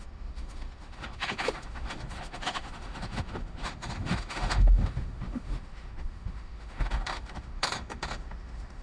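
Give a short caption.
Plastic dash trim and connectors of a Ford F-550 being handled and fitted back into place, giving scattered clicks and knocks, with keys jingling on the ring hanging from the ignition.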